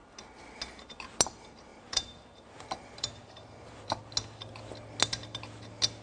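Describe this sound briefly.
A small open-end spanner and loose bolts clinking on the cast-iron thermostat housing of a Ferguson 23C diesel engine as the housing bolts are worked loose. The sound is a run of light, irregular metallic clicks and taps.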